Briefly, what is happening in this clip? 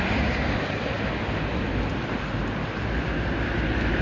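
City road traffic: the steady rush of vehicles driving along the street and through the underpass.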